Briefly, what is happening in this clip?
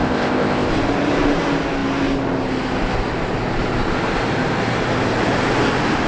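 Vehicle engine and road noise, with an engine's pitch rising and falling.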